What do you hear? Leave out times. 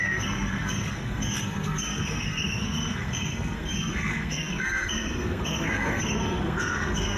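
Garden ambience: birds calling.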